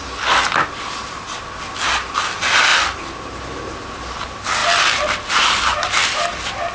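Rustling and handling noises in short bursts, with one sharp click about half a second in.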